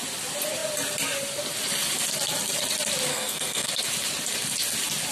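Hot oil sizzling and crackling in a kadhai as bread-crumb-coated potato patties deep-fry, with scattered sharp pops that come thicker from about two seconds in.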